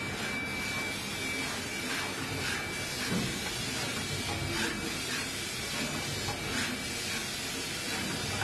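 Steady hiss of factory machinery, with faint irregular clicks from an automatic gantry machine applying support tape to flex PCBs.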